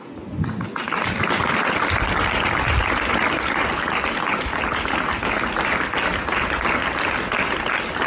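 Audience applauding with many hands clapping. The applause starts about half a second in and keeps going steadily.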